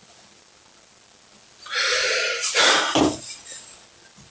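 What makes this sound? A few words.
breathing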